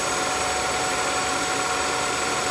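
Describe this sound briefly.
16mm film projector running steadily: an even hum and hiss with several steady tones.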